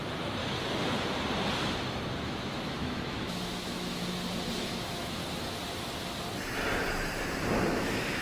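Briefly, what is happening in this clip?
Steel mill machinery running: a steady heavy rumble and clatter of steel being handled and hot-rolled, changing abruptly several times.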